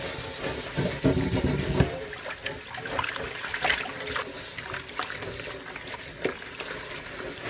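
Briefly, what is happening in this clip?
The bottom pot of a stainless steel juice steamer being scrubbed by hand with a wet cloth in a sink: steady wet scrubbing and swishing, with a few sharp knocks of the metal pot against the sink.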